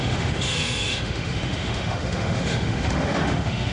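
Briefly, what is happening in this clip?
Busy street with a diesel tractor engine running and people talking.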